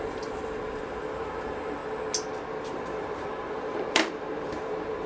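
Induction cooktop running with a steady hum, heating a steel pan of oil. Two sharp ticks come through, about two seconds in and again nearly four seconds in, the second louder.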